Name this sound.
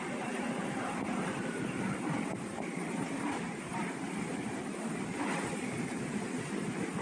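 kitten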